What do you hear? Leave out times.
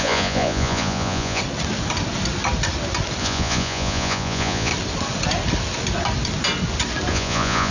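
Egg fried rice sizzling on a large flat griddle while a metal spatula scrapes and clacks against the iron surface, chopping and spreading the rice.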